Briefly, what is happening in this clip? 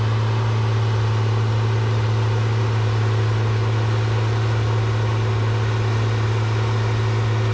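Challenger MT765C rubber-tracked tractor's diesel engine running steadily under load as it pulls a 50-foot field cultivator, a constant low drone with a steady hum.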